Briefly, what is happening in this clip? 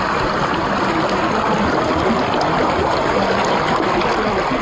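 Shallow rocky stream water rushing and trickling steadily, with a few faint sharp clicks now and then.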